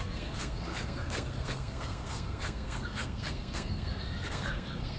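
Pencil scratching on paper, a quick, uneven run of short strokes as a drawing is sketched, faint.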